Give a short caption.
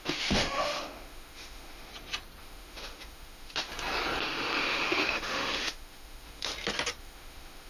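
Unboxing handling noise: a cardboard box being opened and handled, with scattered clicks, knocks and short rustles.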